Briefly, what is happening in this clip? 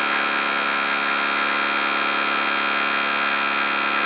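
Air Lift WirelessONE onboard air compressor running steadily, pumping the truck's air-spring suspension up toward its 50 psi set point.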